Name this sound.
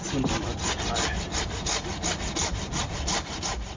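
hand saw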